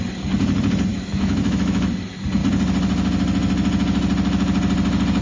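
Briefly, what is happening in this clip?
Automatic CNC leather punching machine running, its punch needles striking through leather in a fast continuous rattle.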